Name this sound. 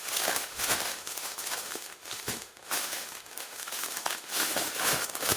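plastic bag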